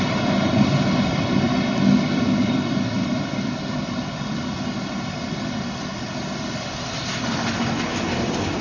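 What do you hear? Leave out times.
DB Class 114 electric locomotive pushing a double-deck regional train as it pulls away: the rumble of the train running with a steady whine of several tones from the locomotive.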